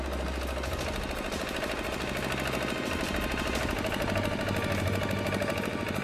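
Single-cylinder diesel engine of a two-wheel walking tractor running steadily with a rapid, even chugging knock while it pulls a loaded trailer over a rough dirt track.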